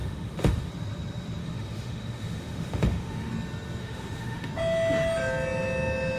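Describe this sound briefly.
Inside a Kawasaki C151 MRT train: a steady rumble with several sharp clunks from the doors and car body.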